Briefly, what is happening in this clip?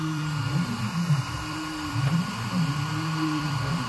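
Stepper motors of a Zealandia Proteus P3 CNC gantry whining as the diode laser head traces a circle.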